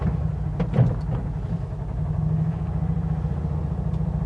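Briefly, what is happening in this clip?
Polaris Ranger UTV engine idling with a steady low hum.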